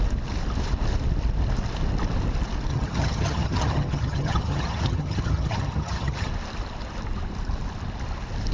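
Wind buffeting the microphone with a loud, steady rumble, over water rushing and splashing along the hull of a T-10 sailboat heeled and sailing upwind.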